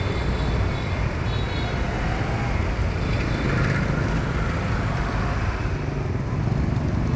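Steady, loud noise of congested city street traffic, mostly motorbikes and scooters running.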